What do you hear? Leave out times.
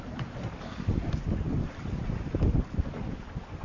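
Wind buffeting the microphone on an open boat, an irregular low rumble with no clear pitch, with choppy water slapping against a small aluminium hull.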